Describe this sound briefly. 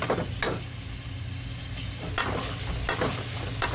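Stir-frying in a wok: food sizzles steadily while a metal ladle clanks and scrapes against the wok in quick, irregular strokes over a steady low hum.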